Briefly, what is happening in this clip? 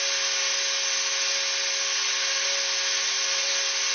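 Power tools running steadily in three back-to-back segments that each start and stop abruptly, among them a table-mounted router as a piece of wood is pushed along its fence past the bit.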